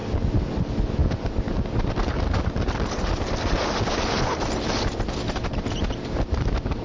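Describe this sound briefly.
Wind buffeting the microphone on a moving motorboat, over the steady drone of its engine and rushing water from the wake.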